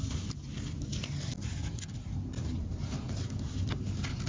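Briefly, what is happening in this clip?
Hands crumbling and rubbing dry, crumbly molded shapes of gritty dust, with loose grit pouring and trickling down. It makes a dense run of small gritty crackles and scrapes over a steady low rumble.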